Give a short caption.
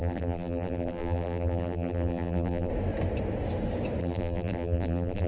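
Steady road and engine rumble inside the cabin of a Dodge Grand Caravan minivan while it is being driven.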